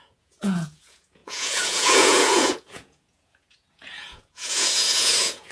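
A person blowing hard by mouth across wet acrylic paint on a canvas to push the paint outward: two long puffs of breath, about a second each, with a short hum before the first.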